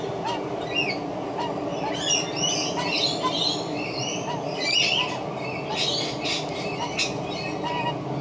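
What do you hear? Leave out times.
Australian magpie making strange sounds.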